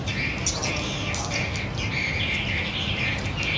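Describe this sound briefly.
A flock of swiftlets twittering: a continuous stream of many high, rapid chirps.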